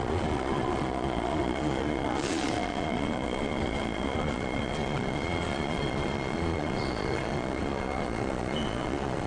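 SMRT C151 electric train standing at the platform with its doors open: a steady high-pitched whine over a low hum from the train's equipment, with a short hiss about two seconds in.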